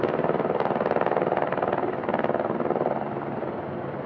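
AH-64 Apache attack helicopter flying by, its main rotor beating rapidly over the engine sound, a little fainter near the end.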